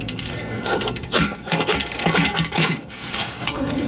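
Metal scraping and clinking as a baffle is worked out of a Vance & Hines Cruzer motorcycle exhaust with a small catching tool, with a quick run of sharp clinks in the middle.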